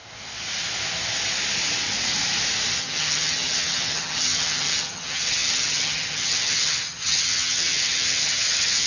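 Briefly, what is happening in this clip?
Drawing medium rubbed back and forth on paper.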